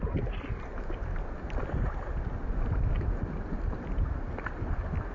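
Seawater sloshing and slapping around a camera held at the surface: a dense low rumble full of small splashes, with wind on the microphone.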